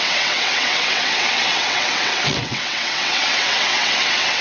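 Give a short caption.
Miele C3 canister vacuum cleaner running steadily with a loud rushing hiss as its floor head works over loose socks on a carpet.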